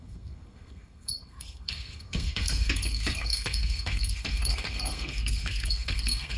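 A cat pawing and scrabbling at a glass door, a dense run of rapid scratchy clicks that starts about two seconds in, with light jingling from its collar.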